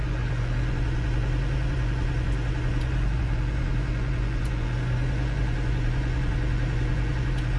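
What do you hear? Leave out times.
Yanmar EG48 tractor's diesel engine running steadily, heard from inside the cab.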